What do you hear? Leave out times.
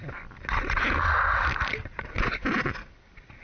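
Handling noise from a wooden beehive frame covered in bees being lifted and turned: irregular knocks and scrapes.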